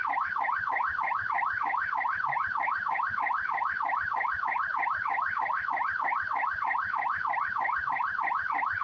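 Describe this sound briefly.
Australian police siren sounding continuously.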